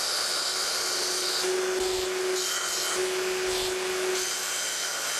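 Belt grinder running with an 80-grit belt, grinding a rounded profile onto a small steel piece held against the belt in passes.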